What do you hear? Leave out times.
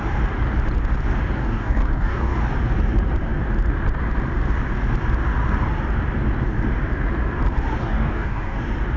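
Steady, loud rumble of a Quest velomobile rolling on a wet road, with tyre and road noise carried through its closed shell and hood.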